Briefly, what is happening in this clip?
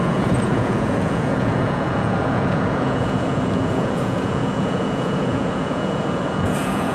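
R32 subway car running through a station and into the tunnel: a steady rumble of wheels on rail and traction motors, with a thin, steady high whine.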